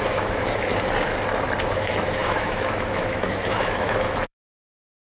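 Thick sauce sizzling in a wok as a wooden spatula stirs chicken pieces through it, with a few faint scrapes of the spatula. The sound cuts off suddenly about four and a half seconds in.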